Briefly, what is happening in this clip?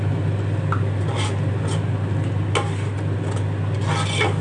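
A perforated steel ladle stirring yogurt into frying masala in a large metal pot, scraping and clinking against the pot at irregular moments over a steady sizzle. A steady low hum runs underneath throughout.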